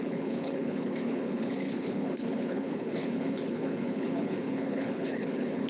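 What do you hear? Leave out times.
Scissors snipping, cutting small holes in a folded piece. About a dozen short, irregular snips.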